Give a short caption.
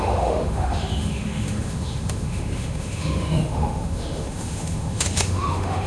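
Kitchen shears snipping through green onion shoots: a few sharp clicks.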